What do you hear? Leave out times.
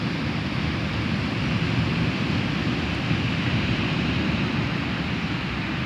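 Waves breaking and washing up a sandy beach.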